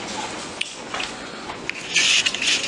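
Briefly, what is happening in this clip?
Hailstones striking hard surfaces: irregular sharp ticks and knocks of separate stones.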